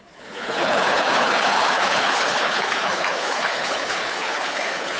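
Theatre audience laughing and applauding, swelling up over the first second and then slowly tapering off.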